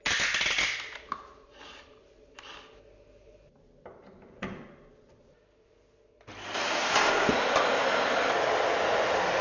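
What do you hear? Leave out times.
Clicks and knocks of plastic parts being turned and snapped together on a Dyson ball upright vacuum.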